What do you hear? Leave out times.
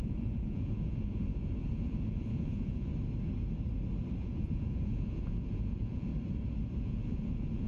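Airliner in flight heard from inside: engines and rushing air make a steady low rumble, with faint steady tones above it.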